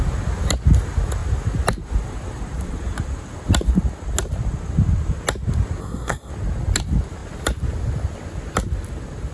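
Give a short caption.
Sleipner-steel blade of a LionSteel M7 fixed-blade knife chopping into a hard log.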